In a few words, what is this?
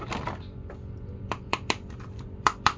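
plastic packaging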